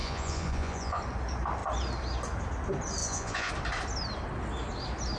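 Small birds chirping: repeated short high calls that sweep downward, with a few short sharp notes about one, two and four seconds in.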